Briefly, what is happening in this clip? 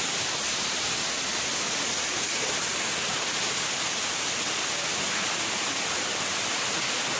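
Waterfall rushing: a steady hiss of falling water, with a few faint ticks scattered through it.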